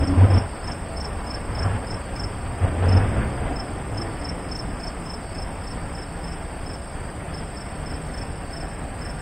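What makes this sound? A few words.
insect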